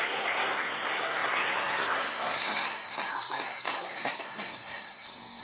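Audience applauding, dense clapping that dies away at the end. A thin, high, steady tone sounds over it from about two seconds in.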